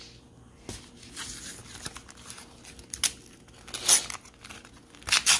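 Paper-foil sticker pack wrapper crinkling and tearing as it is handled and ripped open, in short rustling bursts, the loudest about four seconds in and again a second later.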